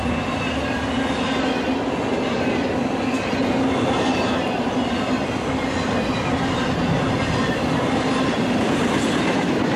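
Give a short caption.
Freight cars of an intermodal container and trailer train rolling steadily past: a loud, even rumble of steel wheels on rail.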